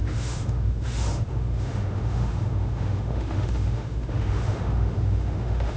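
Hands pressing into and scooping a heap of crushed reformed gym chalk powder (gym chalk and cornstarch), making soft crunching and rustling. There are two brighter swishes about a second and a second in, all over a steady low rumble.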